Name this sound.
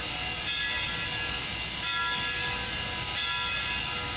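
steam locomotive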